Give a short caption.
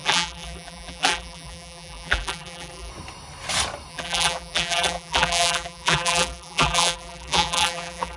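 Scattered clinks and knocks of metal cookware and utensils being handled.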